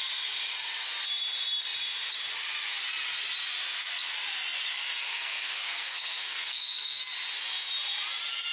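Echoing din of a crowded indoor volleyball hall: many short, high sneaker squeaks on the court floors and the thuds of balls being hit and bouncing, over a steady background hubbub.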